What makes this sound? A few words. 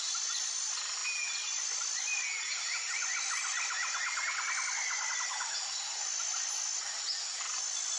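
insects and birds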